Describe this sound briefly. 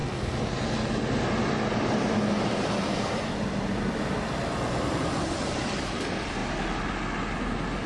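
Heavy trucks passing one after another on a wet road, tyres hissing through the spray under the running of their diesel engines.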